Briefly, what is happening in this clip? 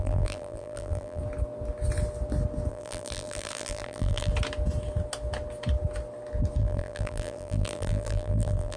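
Origami paper being folded and creased by hand: irregular soft taps, rustles and presses of paper and fingers against a table.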